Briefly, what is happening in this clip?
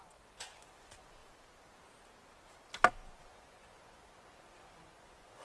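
Hand saw cutting through wood in quick, even back-and-forth strokes.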